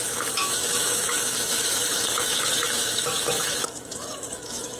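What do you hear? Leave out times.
Whole spices and chopped vegetables sizzling in hot oil in a stainless steel pot.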